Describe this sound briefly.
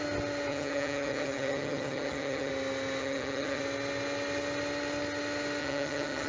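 Honda Magna motorcycle's V4 engine running steadily at highway cruising speed, a constant hum over rushing wind.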